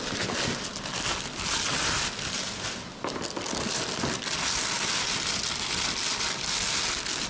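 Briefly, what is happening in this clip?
Clear plastic packaging crinkling and rustling in the hands as MX goggles and their accessories are unwrapped.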